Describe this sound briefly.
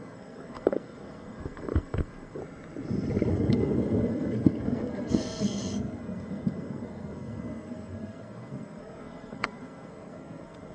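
Scuba diver breathing underwater through a regulator.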